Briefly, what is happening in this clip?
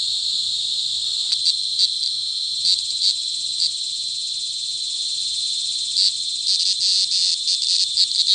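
Cicadas calling: a loud, steady high-pitched buzz, overlaid several times by bursts of rapid pulsing that swell and fade.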